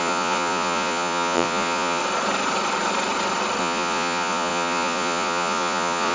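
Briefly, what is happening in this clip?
1997 Toyota Camry four-cylinder engine running steadily with its idle air control valve unplugged, which makes it run smoother.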